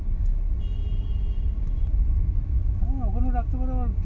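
Steady low rumble of a moving road vehicle, with a voice coming in about three seconds in.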